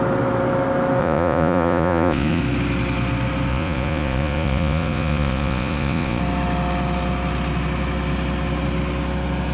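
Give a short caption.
Volvo TD61ACE six-cylinder turbo-diesel engine of an Åkerman H7Mc wheel excavator running steadily as the machine maneuvers.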